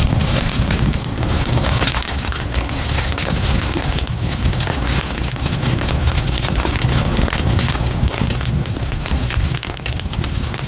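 A prairie fire burning through dry tall forbs such as goldenrod and grass, crackling constantly with many sharp, irregular snaps and pops over a low rumble.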